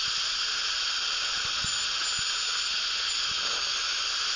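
High-speed dental air-turbine handpiece with a ball diamond bur, cutting old composite filling out of a molar. A thin high whine sags slightly in pitch and stops about three and a half seconds in, over a steady hiss.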